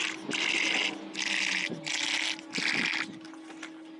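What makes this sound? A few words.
straw bubbling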